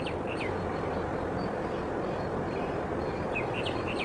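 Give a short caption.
Small birds chirping in short, scattered calls over a steady background rush of outdoor noise.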